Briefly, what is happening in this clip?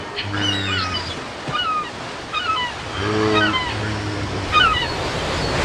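Ambient soundtrack of birds chirping.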